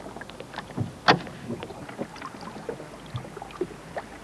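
Small knocks and clatter from people working in a rowboat on the water, with one sharper knock about a second in.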